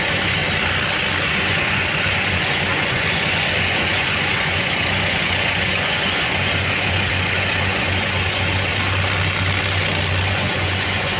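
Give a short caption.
Heavy diesel engine of a ten-wheel tipper truck running steadily at low speed as it manoeuvres, a constant low hum with no revving.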